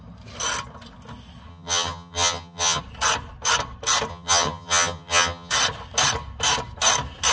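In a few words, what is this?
ratchet wrench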